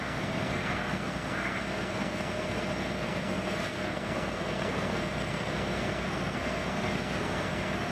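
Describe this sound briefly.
Hitachi Zaxis 210 tracked excavator's diesel engine running steadily under load, with crunching and clattering as its demolition attachment tears at a building's walls and roof. A few sharp knocks stand out.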